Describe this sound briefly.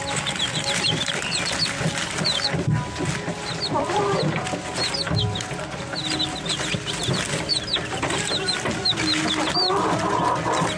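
Serama bantam chicks peeping, a steady stream of short high cheeps from several birds.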